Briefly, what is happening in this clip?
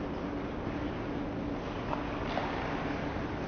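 Ice hockey play close to the net: skates scraping on the ice and sticks and puck clacking.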